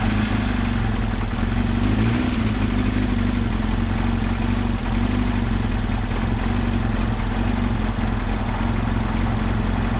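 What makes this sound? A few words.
motorcycle engine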